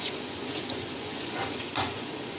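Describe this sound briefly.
Cauliflower pieces sizzling steadily in hot oil in a steel kadai, with three sharp clinks of a metal spoon against the pan as the fried pieces are lifted out.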